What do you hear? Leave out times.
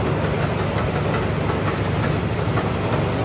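A steady low mechanical hum of an engine or motor-driven machine running, growing slowly louder.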